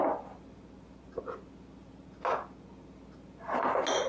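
Glass bowls and a glass of shaved almonds set down one after another on a kitchen countertop: a few short knocks and clinks, the last a brighter glassy clink.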